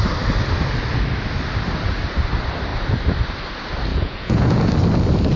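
Wind buffeting the microphone over the sound of surf, turning suddenly louder about four and a half seconds in.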